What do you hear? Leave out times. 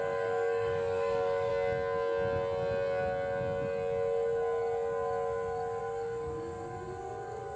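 Several distant outdoor warning sirens across a town sounding together in a monthly test, among them a Federal Signal Thunderbolt 1003, a Whelen 2803 and Federal Signal 2001-SRNBs. Their steady tones overlap and swell and fade in loudness.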